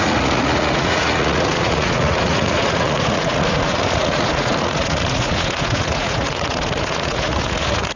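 Jet engines of a Citilink Airbus A320 running loud on a wet runway, a steady rushing noise that slowly fades as the aircraft moves away, then cuts off abruptly near the end to a faint wind-like hiss.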